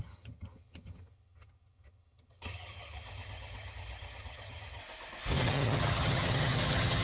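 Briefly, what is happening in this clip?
Audi RS6 C7's 4.0-litre twin-turbo V8 is started on its first start after reinstallation.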